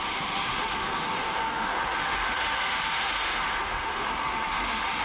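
US Coast Guard MH-65 Dolphin helicopter in flight: a steady high whine over constant rotor noise.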